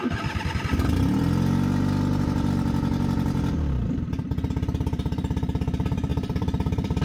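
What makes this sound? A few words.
outboard motor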